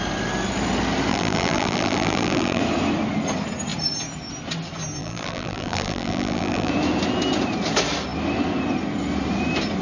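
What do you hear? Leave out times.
Peterbilt garbage truck with an Amrep automated side-loader arm at work. The diesel engine revs up and falls back several times as the hydraulic arm lifts and dumps carts, with a rising and falling hydraulic whine and knocks from carts and rubbish. Air brakes hiss now and then.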